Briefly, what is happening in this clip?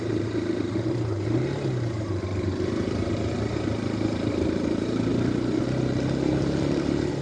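Motorcycle engine running under way, a steady note that shifts in pitch a few times with the throttle.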